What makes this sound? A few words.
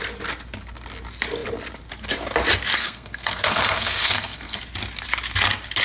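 packaging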